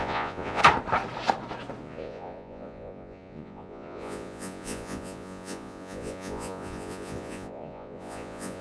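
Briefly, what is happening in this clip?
Pencil writing on paper in four spells of quick, fine scratching.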